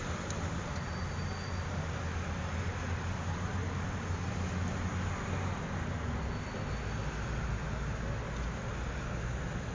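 Steady low rumble of road traffic, with no clear single event standing out.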